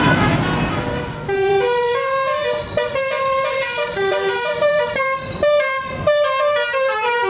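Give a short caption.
Bus telolet horn playing a rapid tune of quick, stepped notes that jump up and down, over the rumble of bus engines and passing traffic.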